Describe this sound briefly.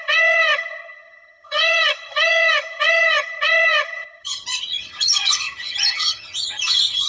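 A succession of animal calls.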